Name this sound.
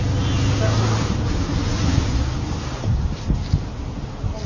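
car engine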